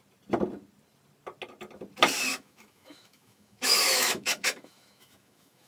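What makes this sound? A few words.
power drill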